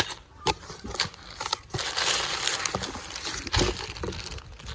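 Clear plastic packaging bag crinkling and rustling as a folded inflatable is handled and lifted out of a cardboard box. There are scattered sharp crackles in the first couple of seconds, then a denser, steadier crinkle.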